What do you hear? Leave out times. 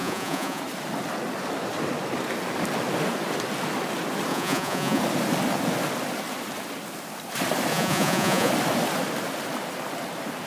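Small waves breaking and washing up a sandy bay beach at the water's edge.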